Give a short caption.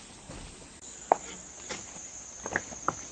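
Insects chirping in short high calls over a faint steady hum.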